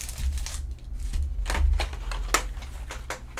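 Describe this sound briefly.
Foil wrappers of 2020 Topps Chrome Formula 1 trading-card packs crinkling and rustling as the packs are pulled from the hobby box, handled and torn open, in a string of short sharp crackles. A steady low hum runs underneath.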